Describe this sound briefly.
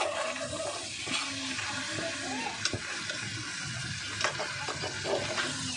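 Crabs cooking in a pot, a steady watery hiss of simmering liquid with a few faint knocks.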